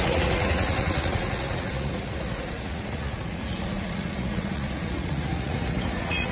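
A motor engine running steadily with a low rumble.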